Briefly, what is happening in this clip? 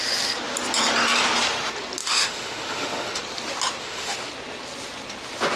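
Metal chopsticks mixing cold buckwheat noodles in spicy sauce in a stainless steel bowl: wet squishing and stirring, with sharp clicks of metal against the bowl.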